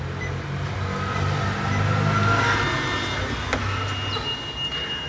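A motor vehicle running close by in street traffic, a steady low hum that grows louder about halfway through and then eases off as it passes.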